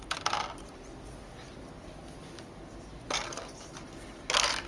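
Clear plastic and cardboard packaging being handled, rustling in a few short bursts, the loudest near the end.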